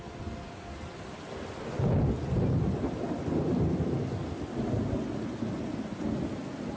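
Rumbling, hissing noise like thunder with rain. It grows louder and jumps up about two seconds in, then stays loud with a deep rumble.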